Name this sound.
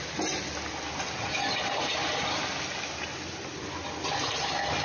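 stirring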